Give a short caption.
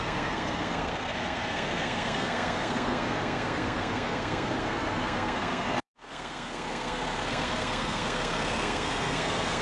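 Cummins ISX15 inline-six turbo diesel running steadily at idle, heard close from under the truck on its first start after a new oil pan and gasket.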